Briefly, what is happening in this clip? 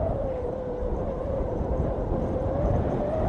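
Wind rushing and buffeting over the camera microphone in a paraglider's flight.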